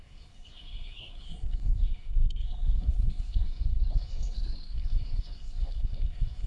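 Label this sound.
birds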